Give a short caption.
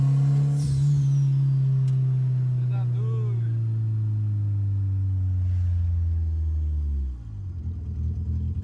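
Turbocharged VW Voyage's four-cylinder engine heard from inside the cabin, accelerating hard.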